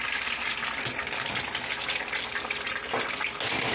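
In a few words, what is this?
cookware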